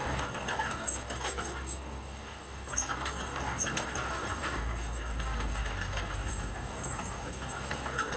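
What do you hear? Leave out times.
Diesel engine of a Komatsu D20P mini bulldozer running steadily as it works, its rumble swelling several times under load.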